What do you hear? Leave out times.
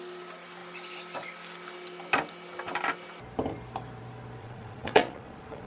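Scattered metallic clicks and knocks from a brass rim lock on a wooden door being worked by hand.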